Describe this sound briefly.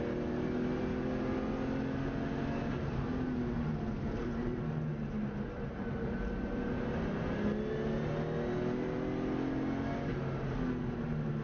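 Racing car's engine heard from on board at full race pace. Its pitch climbs as it accelerates and drops back at each gear change, over a constant hum of rushing noise.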